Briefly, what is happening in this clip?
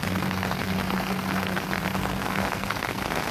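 Steady rain falling on pavement, gravel and puddles of floodwater: a continuous, even hiss.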